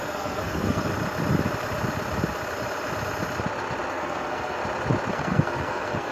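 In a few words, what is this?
truck engine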